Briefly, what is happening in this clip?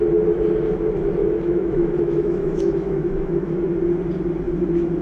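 A steady mechanical drone of several held tones, with a few faint clicks.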